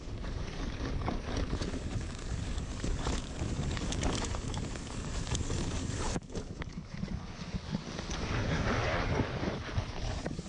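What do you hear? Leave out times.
Wind buffeting the microphone of a rider-mounted action camera on a mountain bike descending through tall grass: a continuous low rumbling rush with a few brief lulls.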